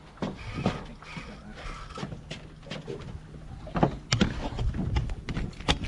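Irregular knocks and bumps as the camera and its mount are handled in a boat, over a low steady hum.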